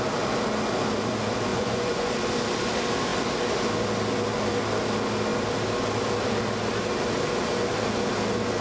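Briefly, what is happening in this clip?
Cable car winding machinery running: electric drive motors, gearboxes and large sheave wheels hauling the cables, giving a loud, steady mechanical drone with a low hum.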